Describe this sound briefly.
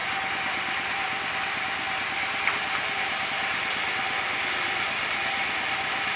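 Engine-driven circular sawmill running steadily with a constant whine, its blade ripping coconut wood with a high hissing rasp.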